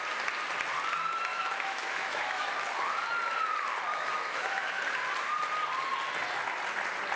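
Audience applauding after a dance, with high whoops and cheers rising and falling over the clapping.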